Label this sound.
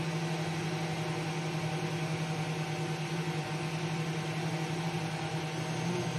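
3D printer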